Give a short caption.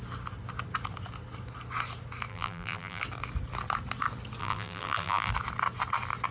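A thin clear plastic container and its wires being handled: scattered small clicks and crinkles.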